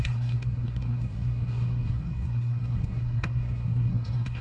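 Intake plenum on a 7.3 Powerstroke diesel being pried and peeled off the cylinder head, its gray sealant breaking loose: a few scrapes and sharp metallic clicks, over a steady low hum.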